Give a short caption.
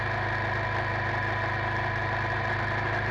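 2019 Suzuki V-Strom 650's 645 cc V-twin engine running steadily at road speed, heard close up at the front of the bike over a steady rush of wind and road noise.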